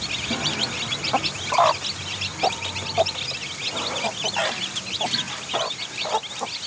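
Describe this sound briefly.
A brood of chicks peeping, many at once in a dense, continuous chatter of quick high chirps. Lower clucks from a hen sound now and then.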